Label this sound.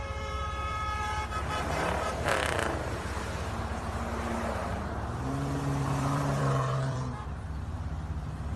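jeep engine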